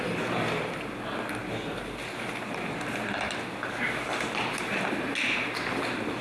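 Indistinct voices in a large hall, with a few sharp clicks and taps in the second half.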